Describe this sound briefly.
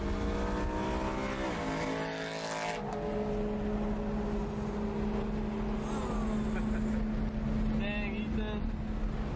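BMW M3's V8 heard from inside the cabin at freeway speed: a steady engine drone over road noise.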